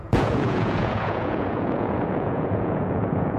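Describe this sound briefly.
Aerial firework shell launched from a ground tube with a sharp bang.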